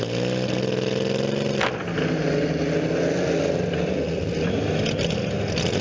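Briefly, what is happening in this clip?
Compact demolition derby car's engine with short open exhaust stacks through the hood, revving up and falling back over and over as it drives, with a few sharp knocks.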